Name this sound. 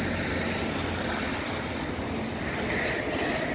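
diesel train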